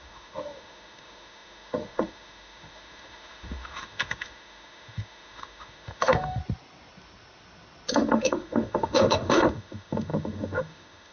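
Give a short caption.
Small hard objects clinking and rattling: a few scattered clicks.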